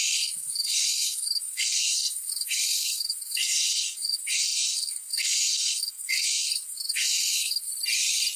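Insects chirping in an even rhythm, about three high, buzzy chirps every two seconds, like a cricket chorus.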